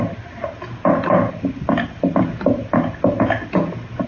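Irregular light taps and knocks on a round chapati rolling board as a stuffed paratha is pressed and shaped by hand, with a wooden rolling pin in the other hand.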